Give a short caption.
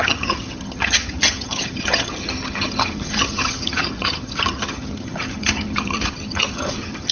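Close-miked eating: chewing a pan-fried dumpling and slurping ramen noodles, with chopsticks clicking against the plate and bowl in scattered sharp clicks.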